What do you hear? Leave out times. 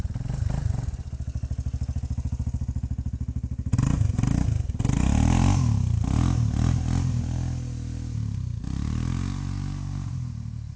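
Yamaha Raptor 350 quad's single-cylinder four-stroke engine revving and accelerating, the pitch rising and falling as it pulls away.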